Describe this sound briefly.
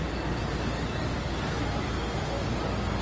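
Steady rumbling room noise of a large gym.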